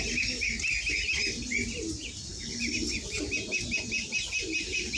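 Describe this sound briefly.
Chickens clucking softly under a fast, high-pitched trill that repeats in three long stretches.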